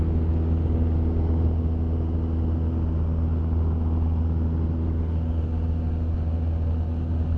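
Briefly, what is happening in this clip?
Steady low drone of a small aircraft's engine heard from inside the cabin in flight, loud enough to drown out talk.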